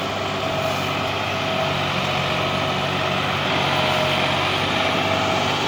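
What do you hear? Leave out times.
Massey Ferguson 260 tractor's diesel engine running steadily as it slowly hauls a heavily loaded sugarcane trolley, getting louder as it comes close.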